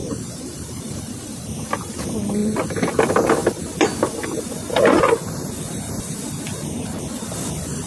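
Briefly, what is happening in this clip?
Residual refrigerant hissing steadily out of the just-loosened high-side line fitting on a 2007 Kia Sedona's AC compressor: the last few PSI left in the evacuated system.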